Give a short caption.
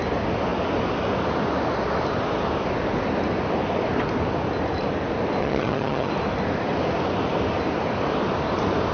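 Steady rush of a fast river riffle running over rocks, with a few faint ticks over it.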